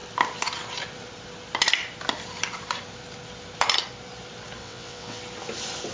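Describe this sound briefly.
Steel spoon scraping and knocking ground coconut masala out of a steel mixer jar.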